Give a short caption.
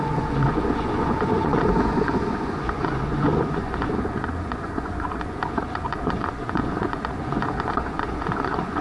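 Rushing airflow over a camera mounted on an Icaro 2000 RX2 hang glider in flight: a steady wind noise with frequent small clicks and rattles throughout.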